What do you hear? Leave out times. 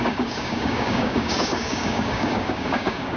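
Passenger train running on rails, wheels clattering over the rail joints above a steady rumble.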